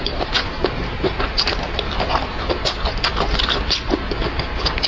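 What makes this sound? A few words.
chewing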